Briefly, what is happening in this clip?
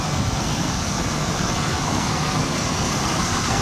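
Fire apparatus diesel engines idling: a steady low engine drone, with a few light clicks and indistinct voices over it.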